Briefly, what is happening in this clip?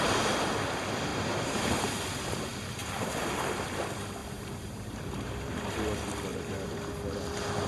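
Small waves washing up onto a sandy beach, the surf swelling louder and easing off in slow surges, with wind on the microphone.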